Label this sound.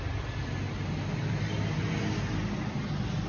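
engine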